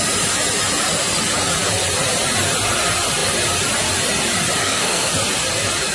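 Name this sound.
jet aircraft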